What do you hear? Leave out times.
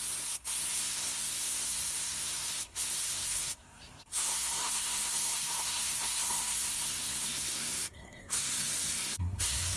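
Compressed-air sandblasting gun hissing in long steady bursts on a rusty cast-iron hydraulic jack body, cutting out and restarting a dozen or so times.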